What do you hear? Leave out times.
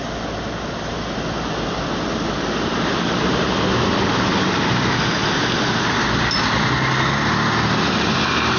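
Road traffic: a vehicle towing a flatbed trailer drives past close by.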